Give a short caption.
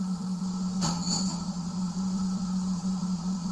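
Blacksmith's coal forge being lit under forced air: a steady low hum from the air blast runs throughout, with the fire crackling and a few sharp pops.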